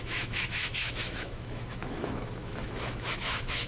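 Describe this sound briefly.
Dusty dyed gym chalk blocks being crushed and crumbled.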